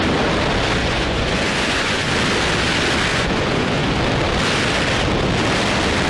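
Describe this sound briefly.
Loud, steady freefall wind rushing over the camera's microphone during a skydive.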